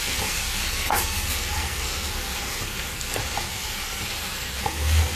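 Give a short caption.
Cauliflower florets sizzling in hot oil with fried onions in a nonstick kadai. The hiss starts suddenly as they go in and eases off slowly. A wooden spatula stirs them, with a few knocks against the pan.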